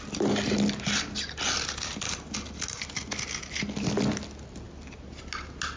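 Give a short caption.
Snap-off utility knife blade shaving and scraping a dry bar of pink soap: runs of quick, crunchy scraping strokes as flakes come off, with a few short pauses between runs.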